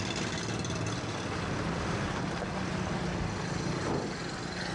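A motor vehicle engine running steadily, with a constant low hum over street noise and one short knock about four seconds in.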